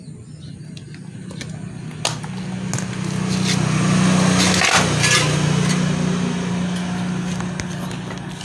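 An engine passing by, growing louder to a peak about halfway through and then slowly fading, with a few sharp clicks.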